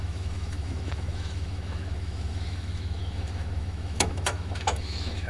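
Off-road vehicle engine running steadily, low in pitch, with a few sharp knocks about four seconds in and again near the end.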